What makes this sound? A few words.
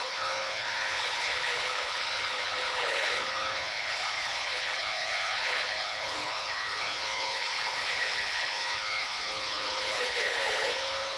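beard trimmer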